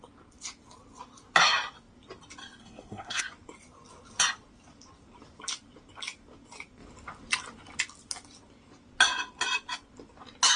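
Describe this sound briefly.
Close-miked eating: chewing and mouth smacks on rice and meat, with a spoon and fork clinking and scraping on a plate. The sharp clicks come irregularly, a few much louder than the rest.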